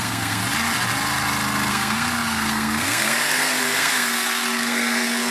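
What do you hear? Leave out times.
Lifted Ford Bronco mud truck's engine held at high revs as it churns its big tires through mud. The pitch drops and swoops back up several times as the throttle is let off and floored again.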